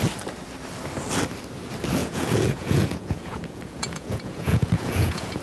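Props being handled: soft knocks and faint rustling of cloth as a palmistry hand wrapped in a green cloth is lifted and unwrapped, with the loudest knocks about two and a half seconds in and again near the end.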